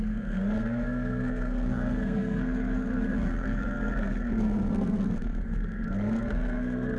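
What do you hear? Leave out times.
Onboard sound of a small motorbike engine running hard at high, fairly steady revs. Its pitch drops and picks up again several times as the throttle is eased for corners.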